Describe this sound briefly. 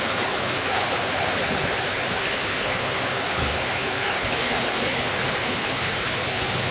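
Ventilation fans of a railway coach compartment running: a steady whirring rush of air with a faint steady hum underneath, and a few light knocks.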